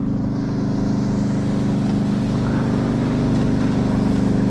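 A boat's outboard motor running at a steady speed, its pitch holding level while it grows slightly louder.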